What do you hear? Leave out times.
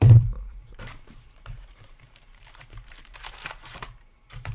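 Foil card packs rustling and crinkling as they are pulled out of a cardboard hobby box by hand and stacked, with small knocks and clicks throughout.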